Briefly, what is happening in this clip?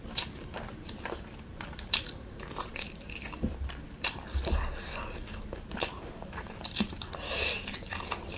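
Close-miked mouth sounds of eating: biting into and chewing soup-soaked boiled eggs, with many small wet clicks and smacks.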